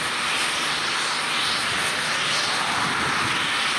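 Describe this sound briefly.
John Deere 6215R tractors working in the field.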